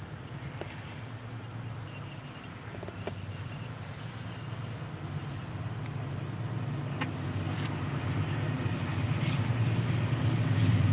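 Conrail diesel locomotives approaching at the head of an intermodal train, their engine rumble growing steadily louder.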